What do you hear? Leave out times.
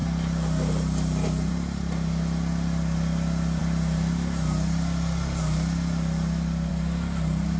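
The Briggs & Stratton 12.5 hp gas engine of an Agrotk QH12 mini excavator runs steadily while the boom, arm and bucket are worked.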